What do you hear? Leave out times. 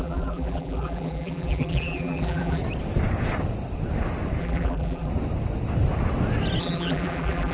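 Wind from a paraglider's forward flight buffeting the camera microphone: a steady, loud low rumble of rushing air.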